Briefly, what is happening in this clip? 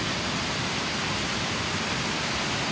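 Steady outdoor hiss.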